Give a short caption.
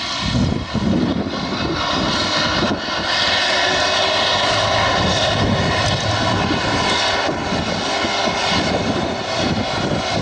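Tractor engine running under load while its front and rear Pöttinger disc mowers spin and cut grass, a steady droning hum with a high mechanical whine over it.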